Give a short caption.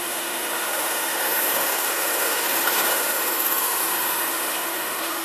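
Electric scale model NH-90 helicopter in flight: a steady electric-motor and gearbox whine over the rushing whoosh of its 1.85 m main rotor.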